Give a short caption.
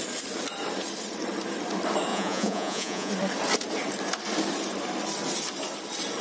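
Cutlery and dishes clinking at a restaurant table, scattered sharp clinks over a steady background of dining-room noise.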